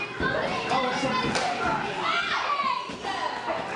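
Young children in a crowd shouting and calling out over one another, echoing in a large hall, with a thud about half a second in.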